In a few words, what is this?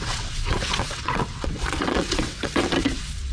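rice plants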